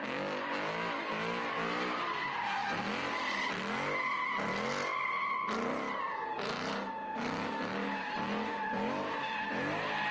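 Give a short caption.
A Ford Mustang doing donuts: the engine is held high in the revs, its note rising and falling over and over as the car circles, while the rear tyres squeal and skid on the asphalt.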